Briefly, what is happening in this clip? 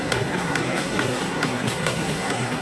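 Fully automatic tissue paper machine running: a steady, fast mechanical clatter of rapid clicks and knocks from its rollers and folding mechanism.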